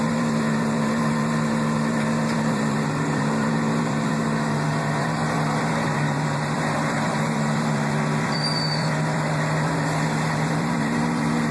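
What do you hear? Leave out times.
Tow truck's diesel engine running steadily, with a deep, even drone. Three brief high chirps sound over it, spread through the stretch.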